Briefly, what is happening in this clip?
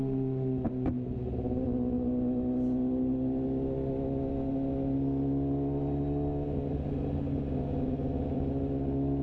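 BMW S1000RR sportbike's inline-four engine and exhaust under way, its pitch rising and falling with the throttle and stepping suddenly several times at gear changes.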